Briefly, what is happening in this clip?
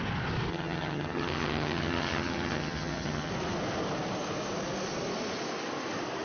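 Jet engines of an American Airlines Boeing 737 on final approach, passing low overhead.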